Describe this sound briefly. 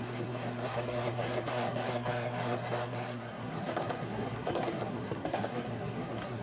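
Metal lathe running with a tool fed into the spinning metal workpiece: a steady motor hum under the cutting noise.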